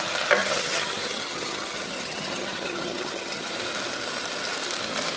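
Steady sizzling hiss of fish frying in a wok, with one short click a little under half a second in.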